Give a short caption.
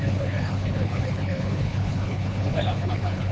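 Diesel engine of a sand-dredging pump running steadily at a constant low hum, while the pump draws off the water-and-sand mix from the boat's hold. Faint voices sound in the background.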